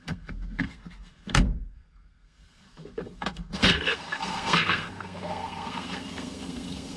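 Several sharp knocks and clunks, then liquid running in a small bathroom over the steady hum of the camper's water pump, which is pushing pink RV antifreeze through the plumbing as part of winterizing.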